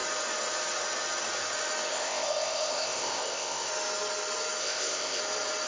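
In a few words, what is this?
boring machine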